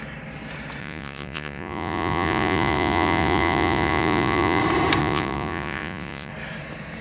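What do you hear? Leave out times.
Mercedes W140 400 SEL's 4.2-litre V8 idling steadily, heard from inside the cabin.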